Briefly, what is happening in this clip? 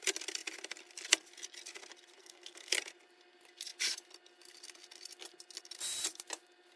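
Cordless electric screwdriver running in about a dozen short bursts on the screws of a metal LED light fixture's case, after clicks and rattles of hands working in the housing. A steady hum runs underneath.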